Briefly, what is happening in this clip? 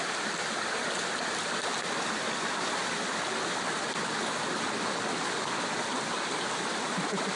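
Stream water rushing steadily over rocks in shallow, fast-flowing water.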